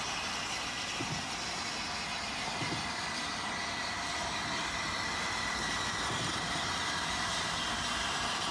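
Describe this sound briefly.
Steam locomotive hauling a passenger train approaching along the track, its sound growing steadily louder as it draws near.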